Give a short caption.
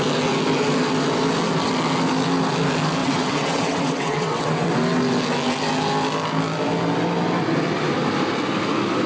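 A pack of race cars running laps on a short oval track.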